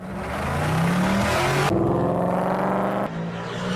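Supercharged Ford Mustang GT 5.0 V8 running hard under acceleration, its pitch rising over the first two seconds. The sound changes abruptly at about two seconds and again near three and a half seconds.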